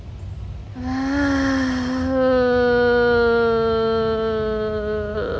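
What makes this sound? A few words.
human voice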